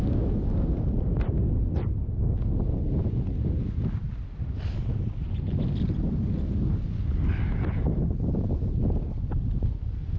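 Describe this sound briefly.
Wind buffeting the microphone of a camera carried by a skier moving down a piste.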